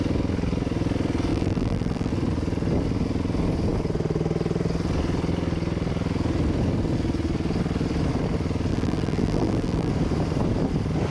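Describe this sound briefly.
Yamaha WR250F dirt bike's 250 cc four-stroke single-cylinder engine under way.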